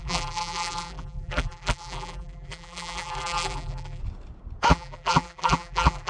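Electric airsoft RPK handled with rustling and a couple of sharp clicks, then from about four and a half seconds in firing single shots, about three a second, each a sharp click with a short ring.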